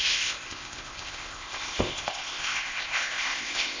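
Raw chicken strips sizzling as they are dropped by hand into hot oil in a wok, the sizzle swelling as more pieces go in. A single dull knock about halfway through.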